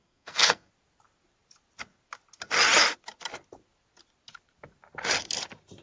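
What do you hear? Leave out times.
Scattered clicks, taps and short rustles of hands handling a crossbow and its mounted gear on a shooting rest.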